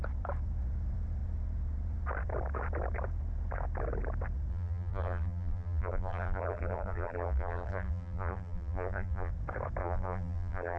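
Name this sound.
aircraft engine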